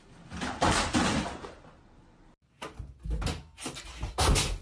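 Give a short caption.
A cat leaping at a closet door, the door banging several times as the cat hits it and it swings.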